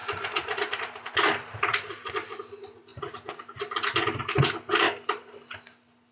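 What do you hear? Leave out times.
Rapid, irregular scraping and scratching of a sharp tool against the corroded battery contacts of a child's toy, crusted with battery-acid residue.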